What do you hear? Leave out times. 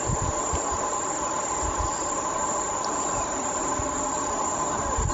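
Steady chorus of insects trilling in grassland, a continuous drone.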